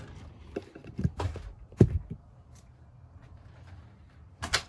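Scattered light knocks and clicks of handling and movement in a camper, the sharpest about two seconds in and a few more close together near the end.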